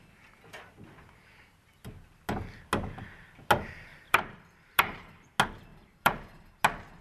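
Hammer blows on a wooden formwork post, a steady run of sharp knocks about one and a half a second. They are faint and scattered at first and grow louder about two and a half seconds in.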